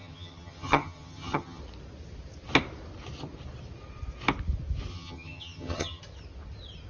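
A knife chopping on a wooden cutting board: sharp knocks at irregular intervals, about one a second. Chickens cluck in the background.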